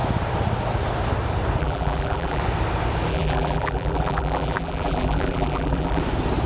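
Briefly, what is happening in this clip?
Engine and pusher propeller of an Aviatika ultralight biplane running steadily at taxi power, a continuous drone.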